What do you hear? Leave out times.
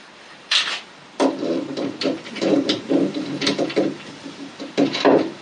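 Heavy steel lathe parts being handled and set down on the cross slide.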